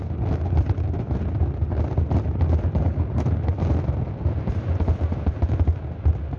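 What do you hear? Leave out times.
Large fireworks display: a dense, continuous barrage of shell bursts and crackling.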